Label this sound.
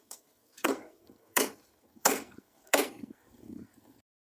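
hammer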